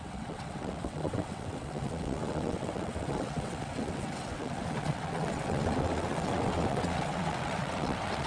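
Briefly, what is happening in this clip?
Crawler combine harvester harvesting rice.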